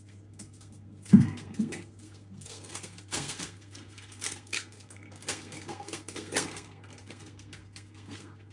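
Items being handled on a kitchen counter: scattered clicks, rustles and knocks, the loudest knock about a second in, over a faint steady low hum.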